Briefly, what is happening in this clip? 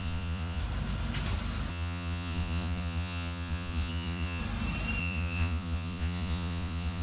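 City bus's diesel engine idling steadily at a standstill, heard from inside the bus.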